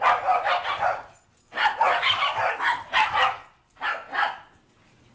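Small dogs barking in quick, irregular volleys during rough play as they gang up on one dog, the barking stopping about a second before the end.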